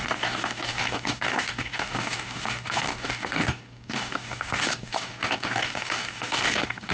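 Kraft paper envelope crinkling and crackling as hands work it open, in a dense run of rustles and small crackles. There is a brief pause about three and a half seconds in and a louder burst of crackling near the end.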